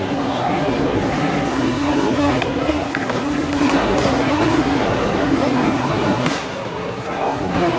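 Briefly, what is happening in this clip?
Ballpark ambience between pitches: indistinct chatter from spectators and players over a steady background hum and noise, with a few faint knocks.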